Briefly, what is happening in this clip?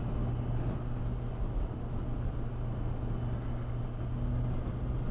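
Kawasaki Ninja 1000SX inline-four engine cruising at a steady speed, heard from the rider's helmet as one even engine note over wind and road noise.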